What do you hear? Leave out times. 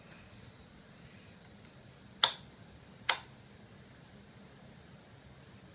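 Sharp mechanical clicks from handling a motorcycle's ignition key and controls while the dash is switched on before a start. Two pairs of clicks.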